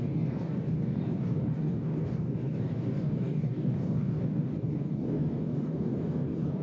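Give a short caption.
Car running, heard from inside the cabin: a steady low rumble of engine and road noise.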